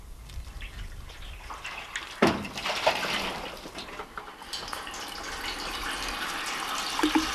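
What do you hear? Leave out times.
A bucket of water splashing onto a corrugated metal roof.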